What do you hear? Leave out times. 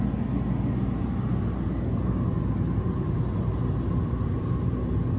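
Steady low machine hum.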